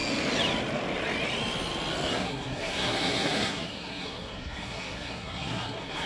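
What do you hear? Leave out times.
Traxxas X-Maxx RC monster truck's brushless motor, on a Max6 ESC at 8S, whining up and down in pitch through several bursts of throttle as the truck is driven.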